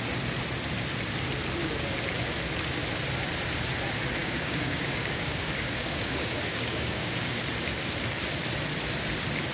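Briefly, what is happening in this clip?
Steady rain from a sudden downpour, falling on roofs, trees and pavement.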